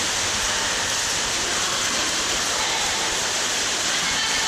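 Steady, even wash of water noise from water polo players swimming and splashing in a large indoor pool hall.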